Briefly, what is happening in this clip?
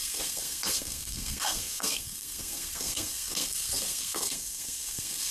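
Chopped okra frying in oil in a metal kadhai, with a steady sizzle, while a steel spoon stirs it, scraping and clicking against the pan many times.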